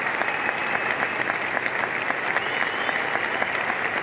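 Large arena audience applauding: dense, steady clapping from thousands of hands.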